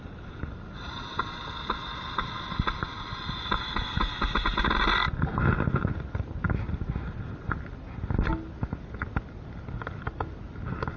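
Work on a wooden frame: a steady whine for about four seconds that grows louder and cuts off suddenly, then scattered clicks and light knocks, with one loud knock about eight and a half seconds in.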